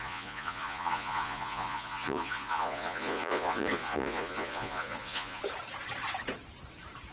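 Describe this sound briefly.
Water sloshing and splashing in a plastic bucket as a hand scoops small, hard green manzanillas out of it, with irregular knocks of the fruit against the bucket and drips of water.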